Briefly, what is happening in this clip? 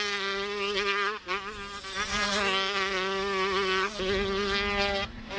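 Two-stroke 85 cc motocross bikes racing, engines held high in the revs with a steady buzzing pitch that rises and drops at times. The sound breaks off and changes abruptly a few times as the footage cuts from one bike to another.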